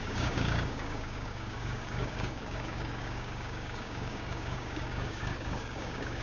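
Farm tractor's diesel engine running steadily as it drives, heard from on the tractor just behind the exhaust stack: a low, even drone.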